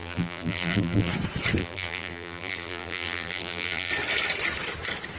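Bicycle ride noise: irregular rattling clicks over uneven low rumbling, wind buffeting the microphone.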